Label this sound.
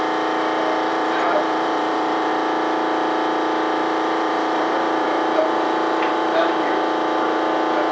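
machine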